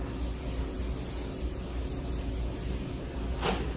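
Marker writing being wiped off a whiteboard: faint, quick rubbing strokes, about four or five a second, with one stronger swipe near the end.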